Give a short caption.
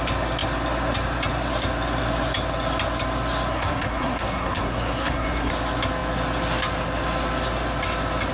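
Diesel engine of a tracked drainage tile plow running steadily as it pulls the plow through a field laying corrugated drainage tubing, with a low rumble and a steady whine.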